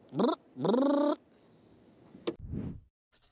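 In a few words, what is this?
laughter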